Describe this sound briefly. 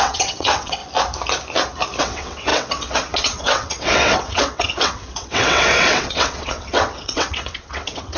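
Close-miked eating of instant ramen: many small clicks of chewing and chopsticks.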